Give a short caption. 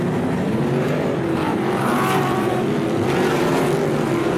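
A pack of superstock race cars' V8 engines running hard around a dirt speedway oval, several engines overlapping with their pitch rising and falling through the corners.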